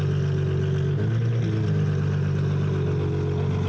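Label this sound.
car engine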